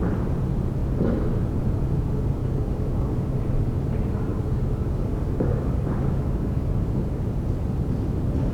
Berlin: Vermessungspunkt Friedel- / Pflügerstraße - Klangvermessung Kreuzkölln ::: 28.03.2012 ::: 00:39